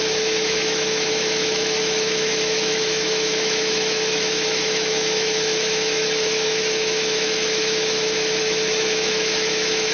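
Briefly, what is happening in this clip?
Sawmill band saw cutting lengthwise through a large mahogany log: a steady, unbroken hum from the running saw over the noise of the blade in the wood.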